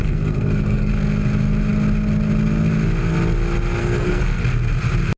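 Kenny Brown GT4-RS Mustang's V8 engine running hard under full throttle, its pitch climbing slowly as it accelerates. The sound cuts off abruptly a little over four and a half seconds in.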